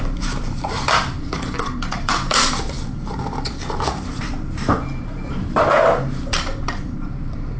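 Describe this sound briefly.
Hockey card packs being opened and the cards handled: scattered sharp snaps and crinkles of the wrappers.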